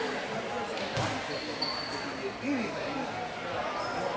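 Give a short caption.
Basketball game sound in a large echoing gym: crowd voices and shouts, a basketball bouncing on the hardwood, and many short sneaker squeaks.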